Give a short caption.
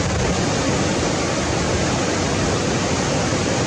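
Fast mountain stream rushing over boulders: a loud, steady rush of whitewater.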